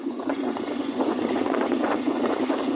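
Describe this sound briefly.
Running noise from a vehicle moving along a highway: a steady low hum under rough, crackly road and engine noise.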